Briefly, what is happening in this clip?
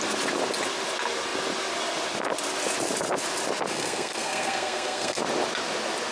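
Hands mixing dough in a stainless steel bowl: scattered taps and clinks of fingers and the bowl, over a steady background hiss.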